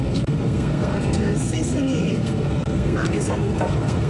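Loud, steady low rumble of an airliner's passenger cabin, with voices talking softly under the noise.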